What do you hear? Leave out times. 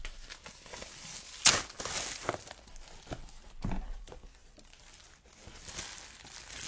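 Plastic wrapping crinkling and tearing as board game map tiles are unpacked, with sharp clicks and taps.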